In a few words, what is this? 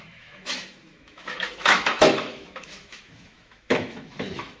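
refrigerator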